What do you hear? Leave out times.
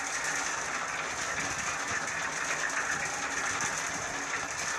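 Electric concrete mixer running with a steady mechanical drone, its drum turning slowly and winding steel rebar around a wooden jig in the drum mouth to bend it into stirrups.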